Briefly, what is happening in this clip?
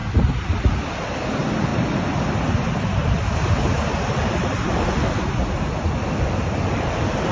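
Small waves breaking and washing up onto a sandy beach: a steady hiss of surf.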